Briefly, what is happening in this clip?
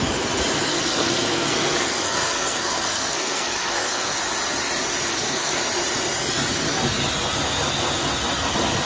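Hand-held hair dryer blowing, drying wet hair.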